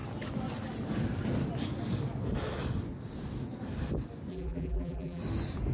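Footsteps on a wooden plank walkway, with two sharper thumps about two and a half and four seconds in.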